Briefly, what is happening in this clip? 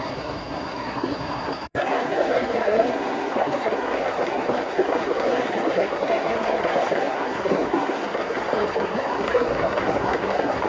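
Shallow rocky stream running steadily over stones, a constant rush of water.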